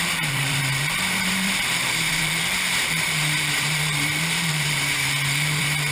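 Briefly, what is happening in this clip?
Kawasaki personal watercraft (jet ski) engine running under throttle, heard from on board over a constant rush of water.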